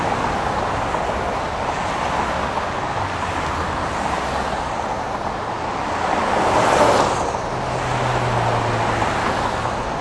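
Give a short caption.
Road traffic passing.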